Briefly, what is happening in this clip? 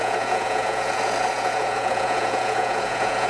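Rancilio Rocky SD doserless burr grinder running and grinding coffee beans.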